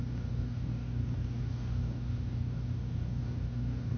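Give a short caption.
Steady low background hum with a faint, thin, high steady tone above it; the chopstick moving through the soap batter makes no clear sound of its own.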